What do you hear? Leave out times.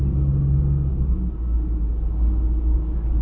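Car driving on the road, heard from inside the vehicle.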